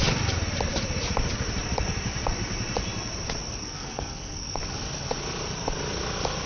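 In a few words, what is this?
footsteps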